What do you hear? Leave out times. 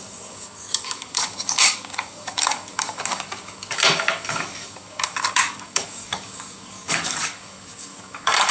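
Sharp plastic clicks and knocks from a small cassette player being handled, its battery compartment and cover worked by hand.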